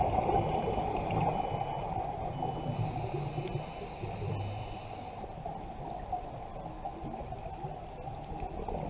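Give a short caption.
Scuba diver's breathing heard underwater through the camera housing.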